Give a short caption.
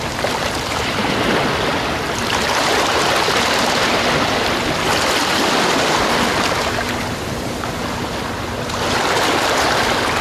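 Small waves washing against the riverbank.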